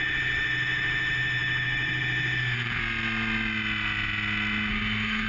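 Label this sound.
RC airplane motor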